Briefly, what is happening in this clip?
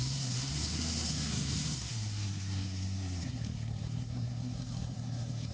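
A three-cylinder four-stroke motorcycle engine idling and being blipped.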